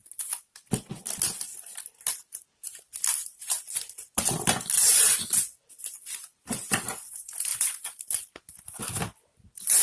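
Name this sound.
tape dispenser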